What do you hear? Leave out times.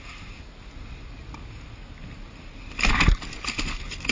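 Water lapping at a fishing kayak's hull.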